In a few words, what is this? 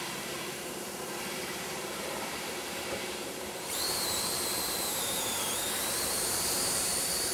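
power drill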